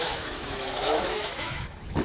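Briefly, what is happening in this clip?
Large 8S brushless RC monster truck driven in three bursts, its motor whine rising and falling with the throttle, with a few sharp knocks from hitting the ramp and landing.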